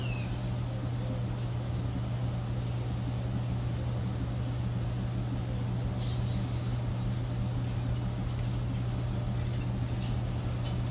Soundscapes > Nature
Dryer, starling, red shoulder hawk and eve breezes 07/20/2022
Dryer, starling, red shoulder hawk and eve breezes
dryer, nature, red-shoulder-hawk, countryside, field-recording, starling, rural, birds, field-recordings